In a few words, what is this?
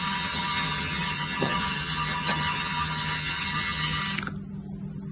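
toy car motor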